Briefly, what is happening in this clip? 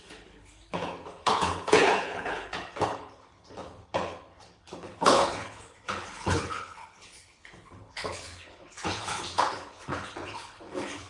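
Bath water being splashed and sloshed in irregular bursts as a monkey bathes another animal, some splashes louder than others.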